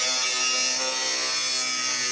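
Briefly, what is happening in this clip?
AEG 18V Fusion 5-inch brushless cordless angle grinder cutting through sheet steel with a thin cut-off disc: a steady loud grinding hiss, the motor's whine sagging and wavering as it is loaded.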